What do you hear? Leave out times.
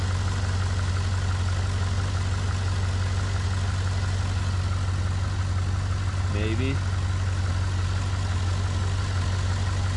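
Chevrolet Corvette V8 idling steadily with the hood open.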